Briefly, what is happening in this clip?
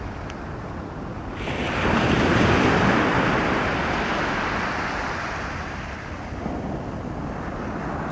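Sea waves breaking and washing on a shore, the noise swelling and fading in two loud surges with quieter wash between, with wind on the microphone.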